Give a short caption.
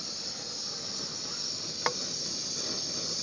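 Steady high hiss of a portable gas burner running under an iron karahi.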